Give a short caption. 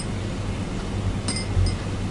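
A cat crunching dry kibble from a bowl.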